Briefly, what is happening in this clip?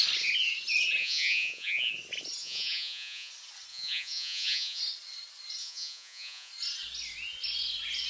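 Small songbirds chirping and twittering continuously: rapid high notes, many calls overlapping.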